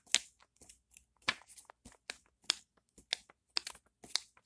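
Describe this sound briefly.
Page of a paperback graphic novel flipped back and forth by hand, the paper rustling with irregular sharp crackles and snaps.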